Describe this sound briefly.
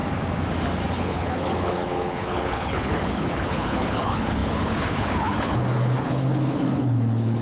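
City street traffic: car engines running and vehicles passing.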